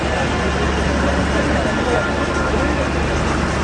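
Indistinct talk among people standing close by, over a steady low rumble of outdoor background noise.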